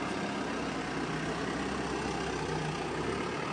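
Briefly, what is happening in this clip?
Small delivery truck's engine running steadily as the truck moves off.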